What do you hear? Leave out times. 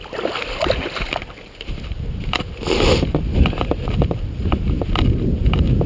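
Irregular splashes and knocks of shallow lake water as a Pro Boat Zelos 36 RC catamaran is lifted out at the shore, with no motor running.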